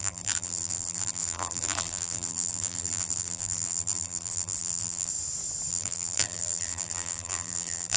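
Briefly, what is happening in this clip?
Steady, high-pitched insect chorus, one continuous shrill drone.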